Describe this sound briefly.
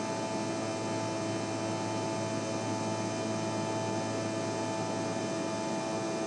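Cabin noise of a regional jet in flight: the rear-mounted jet engines drone steadily, with several unchanging whining tones over an even rush of air.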